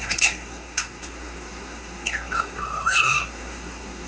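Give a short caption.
Blue Indian ringneck parakeet calling. It gives a few short sharp clicks.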